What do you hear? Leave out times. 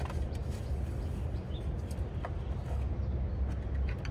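Metal cookware being handled: scattered clinks and knocks as a metal pot and its lid are set onto a small camp stove, over a steady low outdoor rumble.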